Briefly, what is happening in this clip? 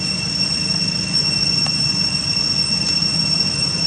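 A steady high-pitched insect drone that holds one pitch throughout, over a low background rumble.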